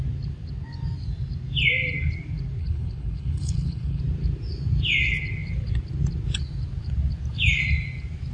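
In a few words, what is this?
bird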